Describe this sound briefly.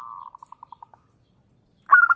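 Female zebra dove (perkutut) calling: repeated cooing phrases, each starting with a loud note and running into a fast string of short rattling notes.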